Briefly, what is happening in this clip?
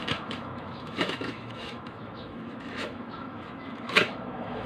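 Products and cardboard packaging being handled: a string of knocks and clicks.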